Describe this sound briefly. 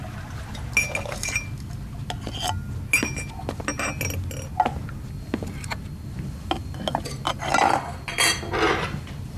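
Metal tin, its lid and a cup being handled on a table: a string of light knocks and ringing clinks, over a steady low hum.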